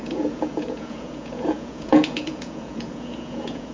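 Plastic parts of a Transformers Fast Action Battlers Bumblebee toy clicking and rattling as it is handled, with one sharp click about two seconds in.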